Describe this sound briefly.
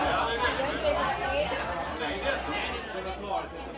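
Many people talking at once in a large room, a steady hubbub of overlapping conversation with no single voice standing out.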